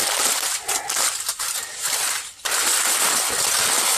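Aluminium foil crinkling as it is folded and rolled up by hand. It goes quieter for a moment just past halfway, then crinkles again.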